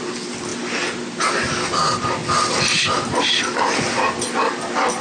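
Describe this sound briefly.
English mastiff puppy panting in short, irregular puffs while it clambers on a plush rocking horse.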